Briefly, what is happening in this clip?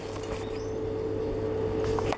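Stick welding arc struck in short bursts on thin 2.2 mm steel to fill a hole.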